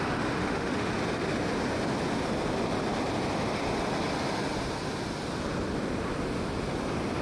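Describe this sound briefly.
Ocean surf breaking and washing up the beach in a steady rushing roar, with wind rumbling on the microphone.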